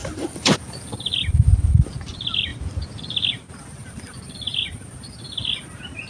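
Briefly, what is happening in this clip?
A bird calling over and over in the background.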